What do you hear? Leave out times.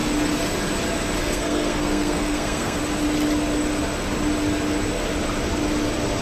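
Schindler 5500 lift car travelling through its shaft, heard from on top of the car: a steady rushing noise of the moving car and the air in the shaft, with a low hum running through it.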